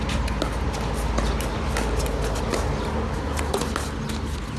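Pickleball paddles hitting the hard plastic ball during a rally: several sharp pops, a couple of seconds apart at first, then three in quick succession near the end, the last one the loudest.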